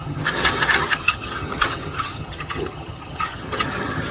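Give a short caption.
Plastic parts of a Transformers Galaxy Shuttle toy clicking and rubbing as they are handled and fitted together: a run of faint light clicks.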